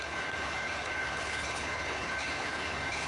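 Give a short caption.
Amtrak GE P42DC diesel locomotive approaching with a passenger train: a low engine rumble with scattered light clicks, under steady ringing tones from the active level-crossing bells.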